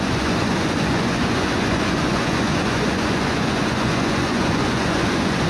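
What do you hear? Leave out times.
Steady, even rush of water pouring over Brooks Falls, a wide, low waterfall on the Brooks River.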